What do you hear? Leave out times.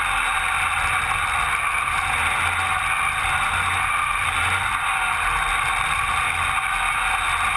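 Rotax Max 125cc two-stroke kart engines racing at full throttle, heard from a camera on a kart in the pack: a loud, steady engine note throughout.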